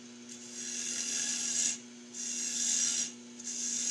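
Turning tool cutting into a wooden whorl spinning on a wood lathe, in three passes of one to two seconds each with short breaks between, throwing off shavings. A steady hum runs underneath.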